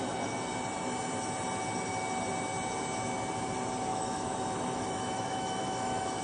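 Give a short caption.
Seed tender's conveyor and its engine running steadily while soybeans are loaded into an air seeder: an even machine hum with a few held tones over it.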